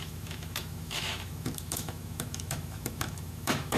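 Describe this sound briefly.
Light, irregular clicks and taps of a small Phillips screwdriver working tiny metal screws out of a laptop's battery mounts, a few sharper clicks standing out, over a steady low hum.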